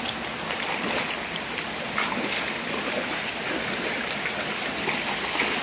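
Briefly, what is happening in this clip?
Steady rushing of a rocky stream's flowing water.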